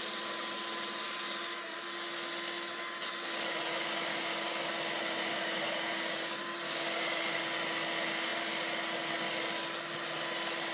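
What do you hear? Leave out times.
Electric drill spinning a wire brush against a rusted-through exhaust manifold, scouring rust out of the hole.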